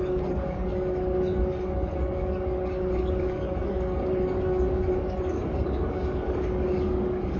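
Automated airport people mover (sky train) running at speed, heard from inside the car: a steady rumble with a steady whine held over it.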